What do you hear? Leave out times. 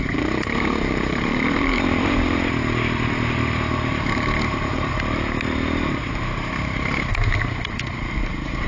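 Dirt bike engine running on a rough trail, its revs rising and falling with the throttle, with sharp knocks and clatter as the bike rides over rocks.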